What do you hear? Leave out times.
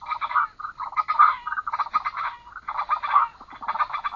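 White-breasted waterhens calling.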